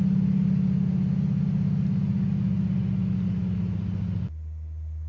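Piston engine and propeller of a small propeller plane droning steadily, as heard from the cockpit. It cuts off abruptly about four and a half seconds in, giving way to a quieter, lower steady hum.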